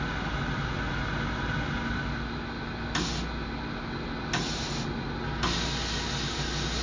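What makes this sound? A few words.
sandblaster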